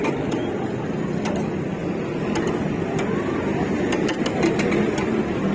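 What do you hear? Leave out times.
Metal spatula clicking and scraping against a flat steel griddle in quick, irregular taps, over a steady background din.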